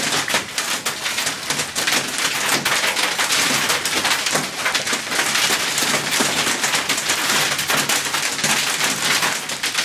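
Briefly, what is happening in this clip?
Heavy hail pelting the vehicle and the ground: a loud, dense, unbroken clatter of countless small hits.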